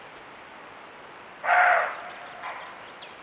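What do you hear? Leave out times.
Roe deer barking.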